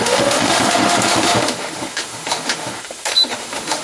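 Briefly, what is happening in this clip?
Domestic sewing machine stitching binding onto a small quilted ornament in bursts.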